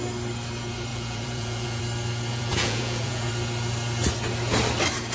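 Roll-fed plastic thermoforming machine running, with a steady electric hum and a few sharp mechanical knocks as the plastic sheet feeds off the rolls.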